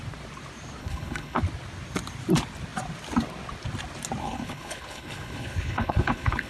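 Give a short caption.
Irregular sharp knocks and wet slaps as catfish are shaken out of a woven bamboo trap into a plastic bucket and flop against the bucket and each other.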